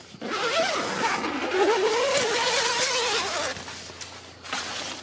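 Tent zipper being pulled open in one long rasping stroke of about three seconds, its pitch rising and falling as the pull speeds up and slows, followed by a shorter rasp about a second later.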